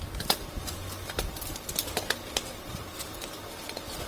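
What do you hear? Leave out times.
Clicks and knocks of the plastic and metal parts of a laser printer fuser assembly being handled and set down on a tiled floor.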